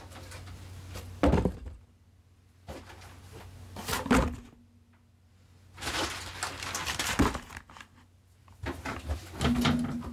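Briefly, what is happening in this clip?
Hands handling a camera's cardboard box and packaging: separate taps and thunks.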